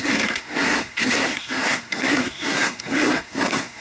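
Homemade wooden-framed buck saw cutting across the top of a log, scoring a groove for splitting, in steady rhythmic strokes about two a second.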